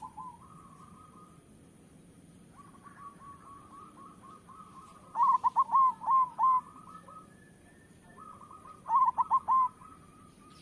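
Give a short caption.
Zebra dove (perkutut) cooing in repeated phrases of quick rolling notes, about eight phrases with pauses between them, several led in by a softer held note.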